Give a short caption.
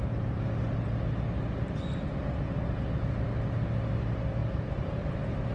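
A steady low mechanical hum, like an engine running, with a constant tone through it. A few faint short chirps sound high above it now and then.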